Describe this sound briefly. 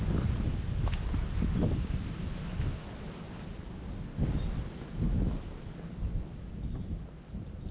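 Wind buffeting the microphone in gusts, a low rumble that swells and fades.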